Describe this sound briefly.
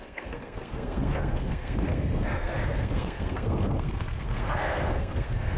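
Wind buffeting the microphone of a mountain bike rider's camera on a rough trail descent, with tyre noise and sharp rattles and clicks from the bike over rough ground.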